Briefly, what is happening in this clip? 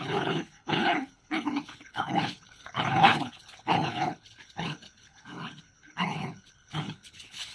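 A dog barking over and over.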